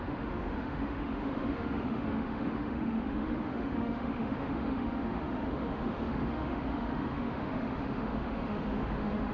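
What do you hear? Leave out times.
Jet engines of a Boeing 757 freighter on final approach to landing: a steady rush of jet noise with a faint held whine.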